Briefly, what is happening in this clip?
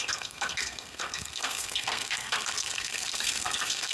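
Coated crayfish deep-frying in a saucepan of hot oil: crackling spits as the pieces go in, building to a dense, steady sizzle.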